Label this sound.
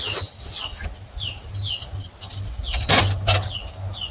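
tape, bird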